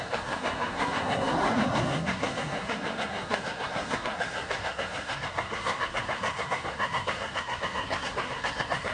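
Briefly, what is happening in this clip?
Garratt No. 87, an articulated narrow-gauge steam locomotive, working a passenger train.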